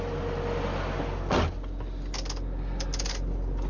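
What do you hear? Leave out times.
Semi truck's diesel engine idling with a steady low drone, heard from inside the cab.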